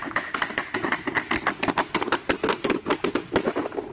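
Riderless two-wheel self-balancing scooter rolling down an asphalt slope, its wheels and plastic shell rattling in a rapid, irregular clatter of clicks and knocks that dies down near the end.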